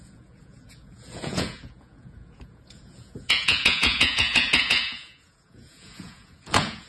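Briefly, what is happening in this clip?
Rapid taps on a plastic kinetic-sand mold.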